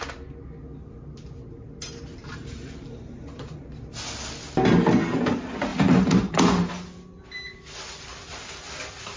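Cosori air fryer's basket being slid into the machine and clunking shut, a run of knocks and scrapes ending in one sharp clack about six and a half seconds in. Light clicks of a fork on the basket come just before.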